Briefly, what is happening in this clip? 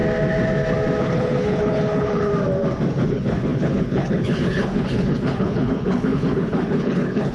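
Steam locomotive whistle blowing a chord of several tones.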